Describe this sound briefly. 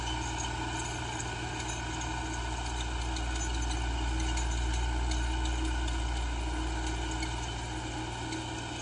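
Belarus MTZ-82 tractor's four-cylinder diesel engine running steadily under load, driving a rear-mounted rotary tiller through the soil, with a light metallic clatter over the engine note.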